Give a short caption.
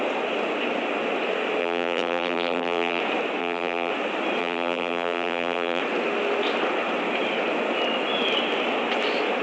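Steady, loud rushing background noise picked up by the outdoor nest camera's microphone.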